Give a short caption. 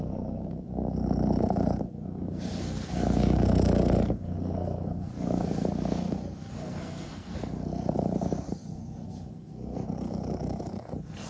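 Tabby cat purring up close.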